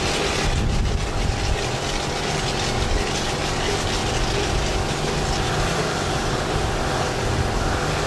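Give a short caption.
Car wash pressure-washer pump running steadily with a constant hum, with water spraying from a hose onto a minivan's body.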